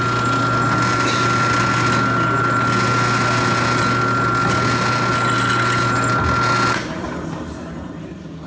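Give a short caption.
Drill press motor running steadily with a hum and a high whine while the bit is fed down into a metal bar held in a vise.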